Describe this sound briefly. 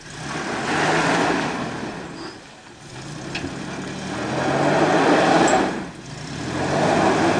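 Pickup truck engine revving hard under load as it climbs a rock ledge, rising and falling in about three surges with the throttle eased off between them.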